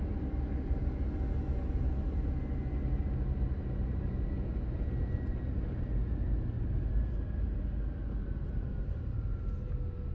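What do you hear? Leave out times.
Car engine and road noise heard from inside the cabin while driving: a steady low rumble.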